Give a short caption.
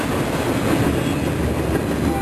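Freight train cars rolling past with steady wheel clatter and rumble.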